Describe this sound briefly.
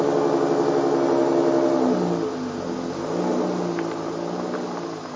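Dodge Grand Caravan minivan's engine idling steadily just after starting.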